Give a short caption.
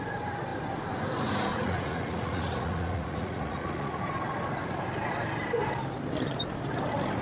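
Steady engine and road noise from a motorcycle riding through city traffic, with other motorbikes running close by.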